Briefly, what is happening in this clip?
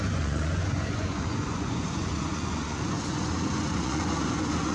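Road traffic passing.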